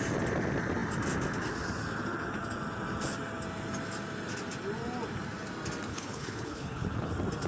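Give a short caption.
Column of military vehicles driving past, a loud continuous rumble with scattered sharp knocks.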